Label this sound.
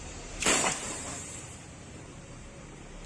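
air pistol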